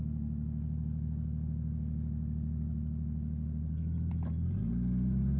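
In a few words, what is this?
SUV engine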